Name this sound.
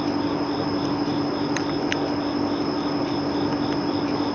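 cricket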